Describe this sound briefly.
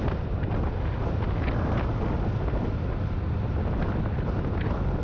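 Wind buffeting the microphone over a steady low rumble, with frequent small crackles.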